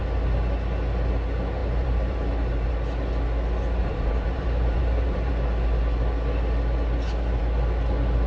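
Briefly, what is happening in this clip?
Steady low rumble with a constant faint hum, broken by a few faint clicks.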